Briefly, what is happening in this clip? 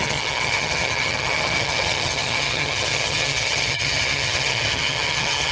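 Ilyushin Il-76TD's four Soloviev D-30KP turbofans running at low taxi power, a steady high whine over engine rumble.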